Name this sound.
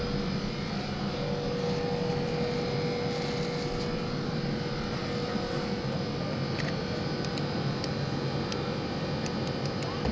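machinery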